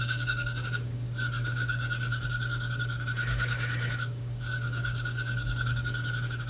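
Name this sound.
sanding stick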